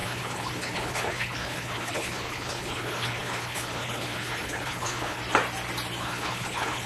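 Small waterfall pouring into a pond tub: a steady splashing of falling water, with a low steady hum underneath. A single sharp click comes about five and a half seconds in.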